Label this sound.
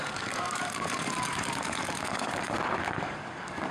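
paintball marker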